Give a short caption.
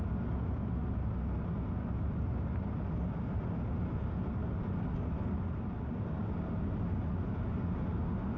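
Cabin noise of a Volvo B11R coach driving at highway speed: its six-cylinder diesel engine drones steadily under a low road rumble, with no notable change in pitch or level.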